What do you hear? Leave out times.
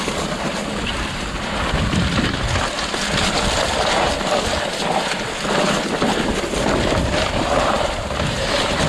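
Mountain bike running down a dirt trail: wind buffeting the microphone, tyres rolling over leaf-covered dirt, and the bike rattling with many short knocks over bumps.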